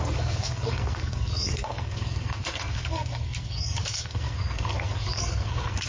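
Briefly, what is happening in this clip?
Live rice-field crabs clattering and scrabbling against each other and a plastic basin as they are picked out by hand: an irregular run of sharp clicks and rattles.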